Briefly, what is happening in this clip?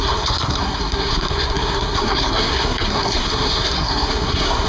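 Small boat's outboard motor idling steadily, with small splashes and drips of water as a dead duck is lifted out of the water.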